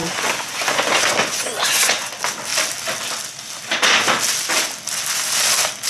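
A paper takeout bag and a plastic bag rustling and crinkling as the plastic bag of food is pulled out of the paper one: a continuous run of crackly rustles with a loud burst about four seconds in.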